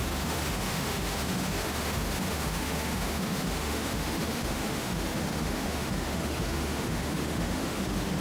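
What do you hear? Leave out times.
Steady rushing water noise from an indoor spa pool, with whirlpool jets churning the water.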